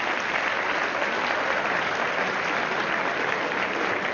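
Studio audience applauding, dense steady clapping.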